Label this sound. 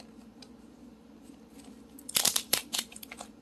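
paper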